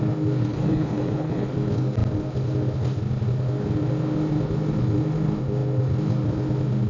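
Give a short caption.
Small gasoline engine of landscaping power equipment running steadily at a constant speed.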